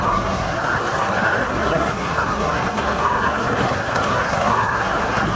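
Sportfishing boat's engine running steadily at trolling speed, under an even rush of water.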